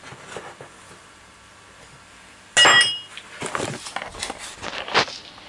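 Cutlery clinking on a kitchen worktop: one sharp clink with a brief ring about two and a half seconds in, followed by softer knocks and handling noises.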